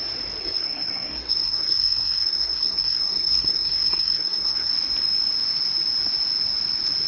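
Insects droning in one steady, high-pitched tone that gets louder about a second in, with a faint low rustling underneath.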